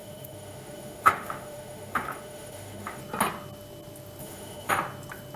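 Kitchenware clinking: four sharp knocks with a short ring, a second or so apart, the first the loudest, as the bowl of cheese filling and the baking tray are handled. A faint steady hum lies underneath.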